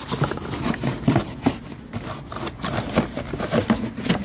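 Cardboard product box being handled and worked open: rustling, scraping and a few light knocks, the sharpest near the end.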